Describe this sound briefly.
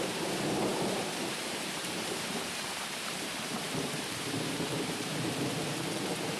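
Heavy downpour with a roll of thunder.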